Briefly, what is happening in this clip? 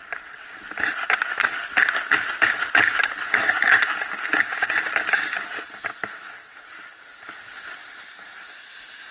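Paraglider landing.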